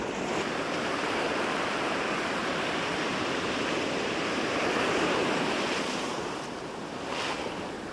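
Ocean surf breaking and washing up the sand in a steady rush, swelling loudest about four and a half seconds in as a wave surges in.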